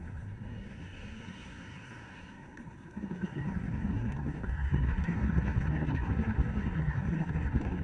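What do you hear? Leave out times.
Scuba diver breathing through an open-circuit regulator: long bubbling, rushing exhalations alternating with shorter hissing inhalations, several breaths in a row.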